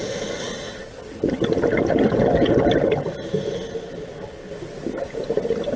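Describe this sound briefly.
A scuba diver breathing through a regulator, heard underwater.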